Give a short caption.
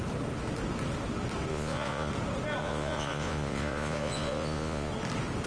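Basketballs bouncing irregularly on a hardwood gym floor as several players dribble and pass at once, with players' voices calling out in the background.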